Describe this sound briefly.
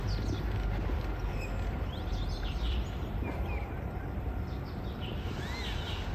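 Birds chirping and calling in many short chirps over a steady low outdoor rumble.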